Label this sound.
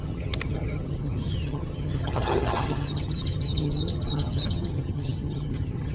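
splash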